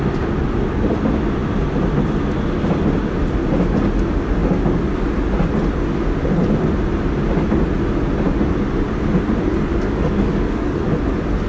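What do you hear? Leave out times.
Cabin running noise of a Tobu 30000 series electric train car (MoHa 33609) travelling at speed between stations: a steady, continuous rumble of wheels on rail and running gear.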